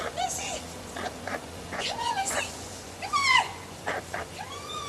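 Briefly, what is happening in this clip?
Canada goose honking repeatedly.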